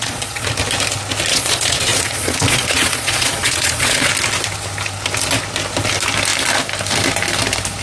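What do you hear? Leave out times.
Plastic noodle packet crinkling as it is handled over a wok of vegetables sizzling in oil.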